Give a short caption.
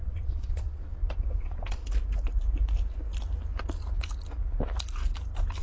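Close-miked eating: chewing and lip smacking with many small wet mouth clicks, and a few longer, louder mouth noises, over a steady low hum.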